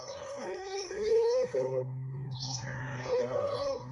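Domestic cat meowing: about three drawn-out meows that rise and fall in pitch, the longest about a second, sounding like 'maew'.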